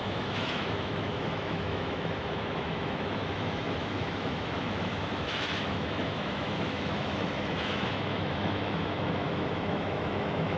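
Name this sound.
steam train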